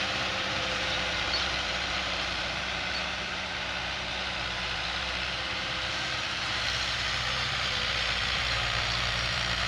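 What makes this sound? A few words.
tractor engine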